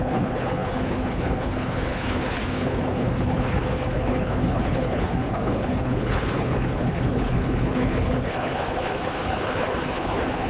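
Tuna purse seiner at sea: a steady machinery drone with a constant hum, mixed with water rushing and splashing along the hull and wind on the microphone. About eight and a half seconds in, the deep part of the drone drops away and a thinner, higher machinery hum remains.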